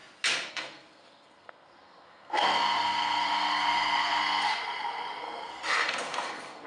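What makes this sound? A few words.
electric motor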